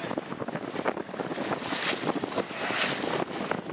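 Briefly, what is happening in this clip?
Wind buffeting the microphone in irregular gusts, over the wash and slap of choppy sea water.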